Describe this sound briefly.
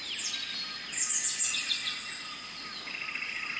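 Many birds chirping and calling at once, short overlapping chirps, trills and whistles, over a steady high-pitched tone.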